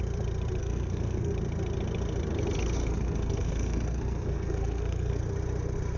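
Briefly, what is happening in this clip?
Farmall H tractor's four-cylinder engine running steadily at a constant speed as the tractor drives along, heard up close.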